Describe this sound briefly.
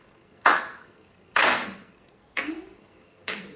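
Hand claps tapping out a written rhythm.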